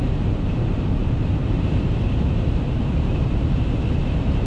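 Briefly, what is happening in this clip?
Inside the cab of a Dodge Ram 1500 with the 5.7-litre Hemi V8 at high autobahn speed: a steady low engine drone under tyre and wind noise, as the truck slowly gains speed.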